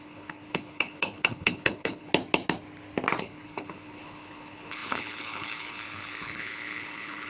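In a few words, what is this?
electric motor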